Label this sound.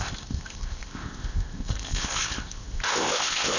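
fish splashing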